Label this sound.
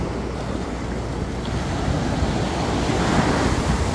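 ocean waves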